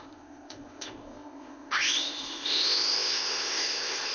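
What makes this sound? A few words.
angle grinder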